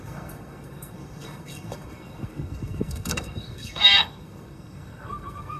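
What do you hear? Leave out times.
Hill myna calling.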